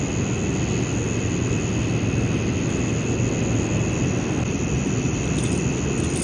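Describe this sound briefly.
Steady low rumble of outdoor background noise.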